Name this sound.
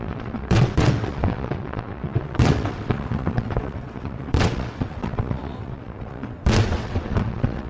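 fireworks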